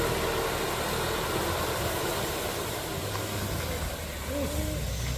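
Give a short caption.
Heavy truck engine running steadily with a low rumble.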